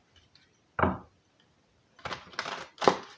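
A few knocks on a wooden surface, about a second in, about three seconds in and again just before the end, with a short spell of rustling and tapping before the second knock.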